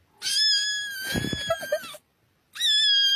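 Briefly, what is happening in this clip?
Kitten meowing loudly, a cat-meme sound clip.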